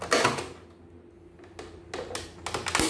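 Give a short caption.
Hand tools and handling on a CNY E900 embroidery machine: a screwdriver clicking and scraping against the metal needle-bar mechanism.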